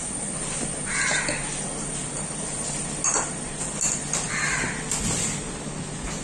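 Two faint crow caws, about a second in and again past the middle, over quiet room hiss. A few light clicks in between come from the wired screw electrodes and glasses being handled.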